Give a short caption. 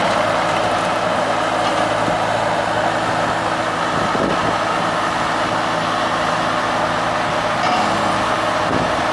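Bobcat T190 compact track loader's diesel engine running steadily as the machine travels on its rubber tracks and works its loader arms. Scattered clanks come from the machine throughout.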